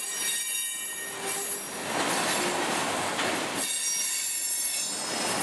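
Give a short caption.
Freight cars (boxcars and autoracks) rolling past on steel rails, with a continuous rumble and clatter of wheels and high-pitched wheel squeals that come and go.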